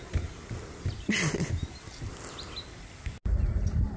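A short, loud burst of a person's voice about a second in, over a faint outdoor background. After a sudden cut near the end, a louder low rumble takes over.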